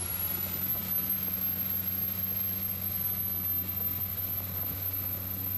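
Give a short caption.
Cummins QSB 6.7 inline-six turbo-diesel of a 9 m speedboat running hard under way: a loud, steady drone with rushing water.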